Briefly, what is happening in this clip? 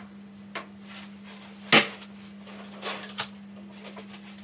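Wire grid panels and plastic connectors of a C&C cage being handled and fitted together: scattered clicks and light clatter.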